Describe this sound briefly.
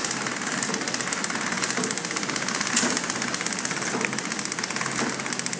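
Small flow-wrap cookie packing machine running: a steady mechanical clatter full of quick clicks and knocks.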